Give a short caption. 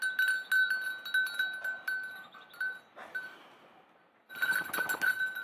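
Metal bell on a dog's collar clanking and ringing rapidly and without a break as the dog scratches itself with a hind leg.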